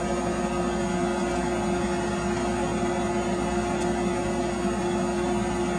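Steady electrical hum with a constant hiss underneath, unchanging throughout.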